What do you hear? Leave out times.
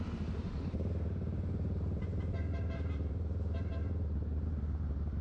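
Motorcycle engine running on the road, its pitch rising several times as it accelerates through the gears, over a steady low rumble and road noise.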